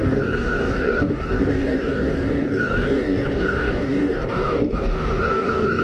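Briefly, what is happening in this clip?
Rally car engine heard from inside the cabin at speed, its revs rising and falling as the driver works the throttle, with a few brief breaks in the note. A steady rumble of tyres on the dirt track runs underneath.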